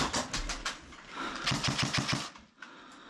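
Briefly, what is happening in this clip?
Airsoft guns firing rapid full-auto bursts.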